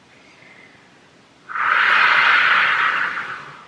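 A person's single long breath out, unvoiced, starting a little under two seconds in, swelling quickly and fading away over about two seconds, after a stretch of near silence.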